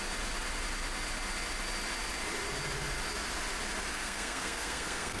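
Elegoo Neptune 4 3D printer running a print: a steady whirring of its cooling fans, with a faint high tone over it in the first half.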